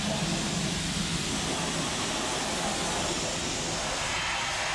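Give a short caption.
Compressed-air blow gun clearing aluminium chips off a freshly machined part in a CNC mill: a few short blasts.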